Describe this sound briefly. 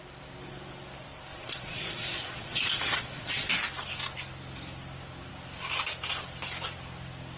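Paper crafting by hand: paper being handled and shifted on a cutting mat, with light clicks and taps and several short rasping pulls of tape from a roll dispenser, over a steady low hum.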